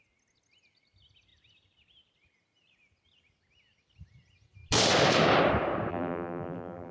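A single rifle shot from a Diamondback DB15 AR-15 fitted with an 18-inch stainless .223 Wylde barrel, fired about four and a half seconds in, with a long echoing tail that dies away over about three seconds. A faint click comes just before the shot.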